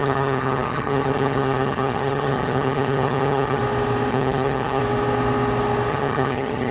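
A steady mechanical hum with several steady tones in it; part of the hum drops out and it gets a little quieter a little over five and a half seconds in.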